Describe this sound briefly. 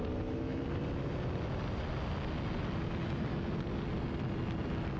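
Aprilia motorcycle engine running at road speed under loud wind rush on the microphone.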